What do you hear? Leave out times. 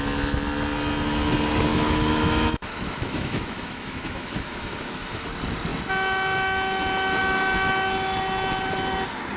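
Motorcycle engine pulling with a slowly rising pitch under heavy wind noise on a helmet microphone.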